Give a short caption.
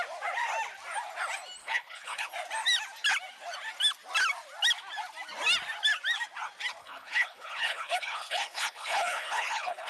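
Many dogs, mostly Jack Russell terriers, barking and yapping at once, a constant overlapping din of many voices with no break.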